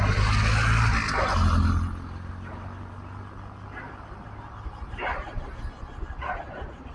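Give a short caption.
Riding a motorcycle.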